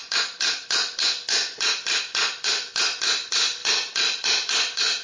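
Small claw hammer tapping rapidly and lightly on the end of a metal rod, a steady run of about four metal-on-metal taps a second that stops shortly before the end. The taps drive a tiny part into a hole at the front of an AR-15 upper receiver's barrel assembly, pressing it in flush.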